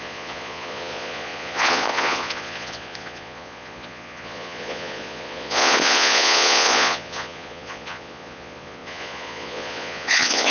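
A car tyre rolling over and crushing objects on asphalt. There is a short crunch about one and a half seconds in, then the loud crackling crunch of a bag of cornflakes being flattened, lasting just over a second. A third crunching burst with some high ringing tones starts near the end.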